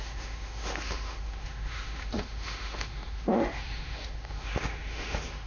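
A single short animal call about three and a half seconds in, the loudest sound, among scattered light knocks and steps.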